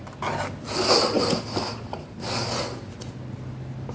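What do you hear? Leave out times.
Metal spoon spreading thick cream in a cake pan, rasping and scraping in a few strokes.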